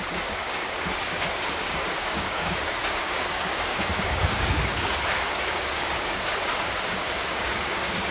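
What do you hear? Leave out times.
Steady rain: a dense, even hiss that slowly grows louder.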